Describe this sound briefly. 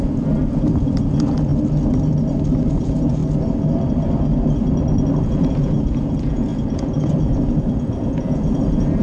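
Cyclocross bike ridden at speed, with rushing wind on the bike-mounted camera's microphone and the bike rattling over rough grass trail.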